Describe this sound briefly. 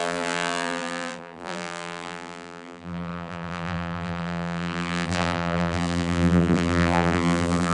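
Rally cars driven flat out: first a classic Opel Kadett rally car, its engine pitch climbing and dropping again and again as the driver shifts and lifts.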